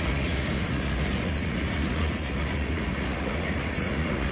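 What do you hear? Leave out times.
A freight train's covered hopper cars rolling past close by: a steady, loud rumble of steel wheels on the rails, with brief high-pitched wheel squeals scattered through it.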